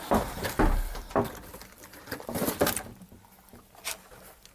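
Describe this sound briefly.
Handling noise from a phone carried by hand: a run of soft knocks, taps and rustles.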